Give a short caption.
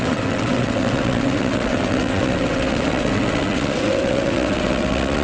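Orion transit bus engine and drivetrain running under way.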